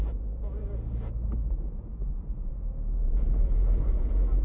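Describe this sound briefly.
Car engine and road rumble heard from inside the cabin while driving at low speed, the low drone rising and falling as the car speeds up and slows.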